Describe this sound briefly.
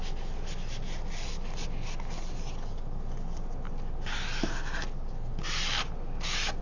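Hands rubbing and smoothing paper photo-transfer prints on fabric and a plastic mat.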